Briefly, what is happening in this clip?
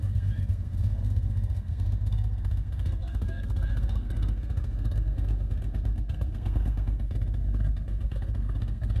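Car engine idling with a steady low rumble, from a 1964 Chevrolet Chevelle convertible.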